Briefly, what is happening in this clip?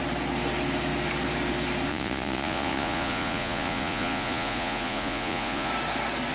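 Band sawmill running steadily: a continuous machine hum with a few constant tones that does not change in level or pitch.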